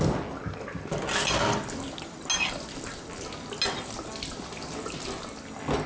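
Cutlery and dishes clinking a few times: a louder scrape or knock about a second in, then three short ringing clinks, over a faint steady rush.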